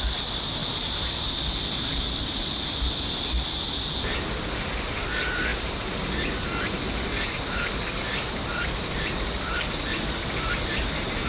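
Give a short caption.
Steady, high-pitched outdoor insect chorus.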